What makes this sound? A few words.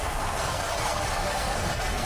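engine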